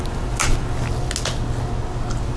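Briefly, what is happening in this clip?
Cooked king crab leg shells cracking and snapping as they are broken apart by hand and the meat pulled out, in scattered sharp cracks.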